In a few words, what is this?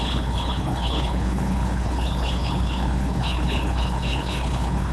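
bird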